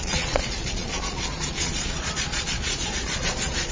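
A hand rubbing aloe vera gel into short hair and scalp close to the microphone: a faint, steady, rapid rubbing.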